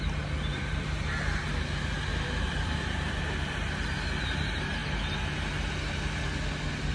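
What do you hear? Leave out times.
Small hatchback car engines running steadily at low speed, a constant low hum. Birds call briefly a few times over it.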